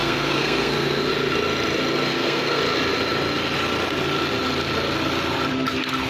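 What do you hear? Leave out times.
Heavy-duty computerised pattern sewing machine running steadily, its needle stitching a panel held in a template clamp while the motorised carriage moves it along the seam path.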